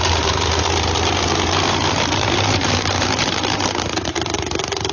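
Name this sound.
monster truck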